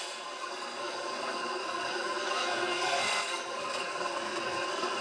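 Bandsaw running steadily as its blade cuts through a small wooden block, a steady machine tone with the noise of the blade in the wood.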